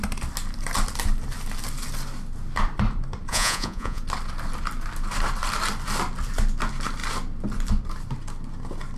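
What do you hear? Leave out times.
Hockey card packs being torn open, their wrappers crinkling, among irregular clicks and rustles of the cardboard retail box and cards being handled.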